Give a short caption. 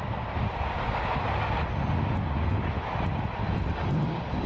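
Long CSX freight train of autoracks and boxcars rolling past, a steady low rumble of wheels on the rails.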